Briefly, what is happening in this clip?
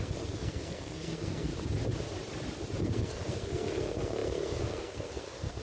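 Wind blowing on the microphone, an uneven low rumble that rises and falls in gusts.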